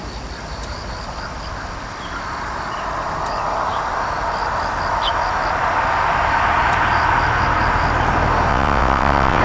吳江村, Fuli Township - Birds and Traffic Sound
Birds singing, Traffic Sound, Near Highway
Zoom H2n MS+XY